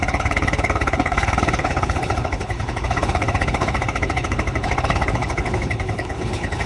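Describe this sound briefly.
Swaraj 735 XT tractor's three-cylinder diesel engine running steadily under load as the stuck tractor sits in sand.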